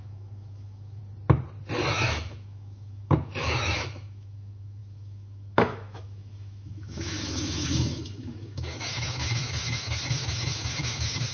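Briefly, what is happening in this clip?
A Nagura stone rasping against a lapping plate as its edges are chamfered.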